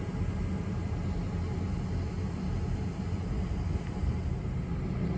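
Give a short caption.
Diesel-electric freight locomotives idling with a steady low rumble.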